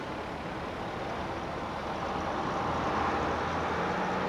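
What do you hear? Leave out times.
Steady engine and road traffic noise.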